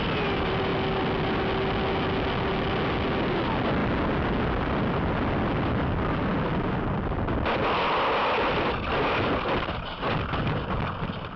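Electric ducted-fan RC jet (70 mm fan, brushless motor) heard from a camera on the plane, whining over heavy wind rush, its pitch dropping in steps as it slows on approach. About seven and a half seconds in it touches down on grass, with a rougher rattling roll-out, and the sound dies away near the end as the plane stops.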